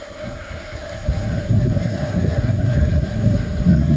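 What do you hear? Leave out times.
Whine of a Freewing MiG-21 model jet's electric ducted fan in flight.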